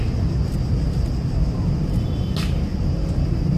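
Steady low rumble of city traffic and wind, with two sharp clacks about a second and a half apart: Evzone guards' hobnailed tsarouchia stamping on the marble paving during the changing of the guard.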